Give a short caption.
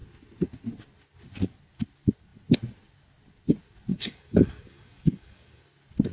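Cardboard tablet box being handled: soft, irregular thumps and scrapes as the inner box slides out and its paper flaps are opened, with a few brief rustles.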